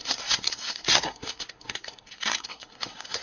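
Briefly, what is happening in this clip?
A foil 2011-12 Panini NBA Hoops basketball card pack being torn open and crinkled by hand, a dense run of sharp crackles and rips, with cards being handled.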